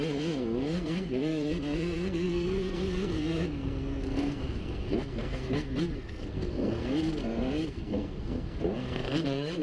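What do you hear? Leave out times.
Motocross bike engine ridden hard at race pace.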